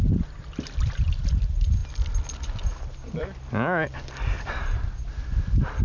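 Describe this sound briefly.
Water sloshing and splashing in a shallow plastic tub as a dog stands in it and a hand scoops and rubs water over its coat.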